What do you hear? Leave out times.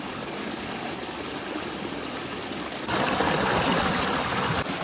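Shallow creek rushing over rocks.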